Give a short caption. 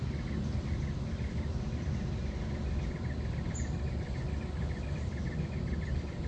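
Insects chirping in quick repeated pulses, over a steady low rumble.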